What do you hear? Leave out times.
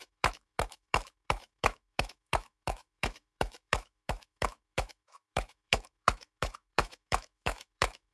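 A horse's hooves trotting on concrete.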